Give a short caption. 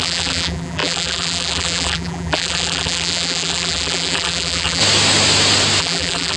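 Aerosol spray-paint can hissing in long bursts.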